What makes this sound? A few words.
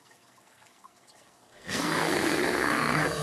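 woman wailing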